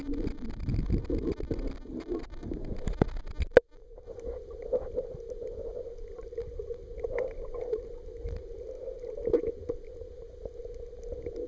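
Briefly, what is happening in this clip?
Muffled underwater rumble and sloshing of water moving around a submerged camera, heard with almost nothing above a low pitch.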